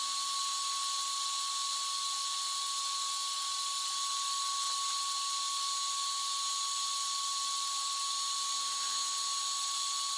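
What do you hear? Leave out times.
Heat gun running steadily on its stronger setting: a constant high whine over a strong rush of hissing air.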